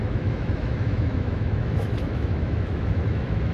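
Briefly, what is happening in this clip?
Steady low rumble with a faint constant hum, the drone of distant machinery, unchanging throughout.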